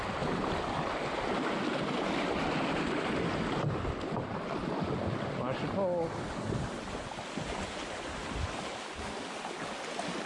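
Fast, shallow river water rushing through a riffle around a small rowed boat, a steady wash of noise with a few sharp knocks about three and a half seconds in.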